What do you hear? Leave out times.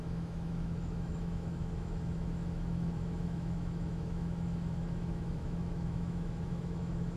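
Cat 3126B inline-six diesel of a Stewart & Stevenson M1078A1 LMTV military truck, pulling steadily at cruising speed: a loud, even low drone with road noise.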